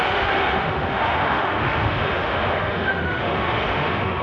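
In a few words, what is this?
jet engine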